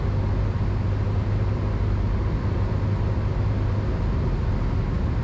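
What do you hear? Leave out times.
Piston engine and propeller of a single-engine light aircraft running steadily, heard inside the cockpit as a loud, even drone with airflow noise.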